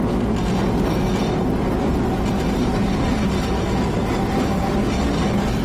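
Tosaden streetcar riding along its tracks, heard from on board: a steady rumble of wheels on rail and running gear.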